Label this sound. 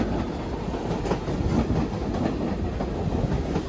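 subway train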